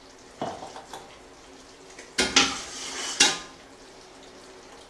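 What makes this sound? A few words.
ladle and pot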